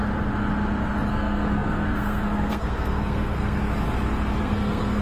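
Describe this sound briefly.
MTR M-Train metro car departing a station.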